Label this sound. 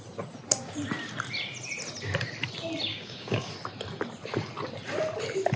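food handling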